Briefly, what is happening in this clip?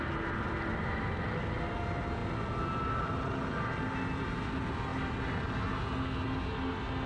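Small quadcopter's propellers and motors whirring close overhead, heard from a GoPro hanging beneath it, a steady rushing hum with tones that keep shifting in pitch as the motors adjust. The drone is working hard under the weight of the hanging camera.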